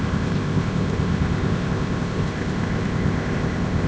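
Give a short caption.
Light aircraft's engine and propeller running steadily, heard from aboard: a loud, unbroken low drone with a faint thin whine.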